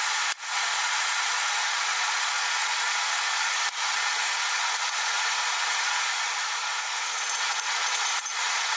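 Steady rushing hiss of a blacksmith's forge fire under its air blast, broken by a brief dropout about half a second in.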